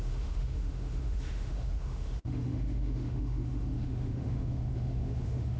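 Car engine running with a deep, steady rumble. The sound drops out for an instant a little under two and a half seconds in.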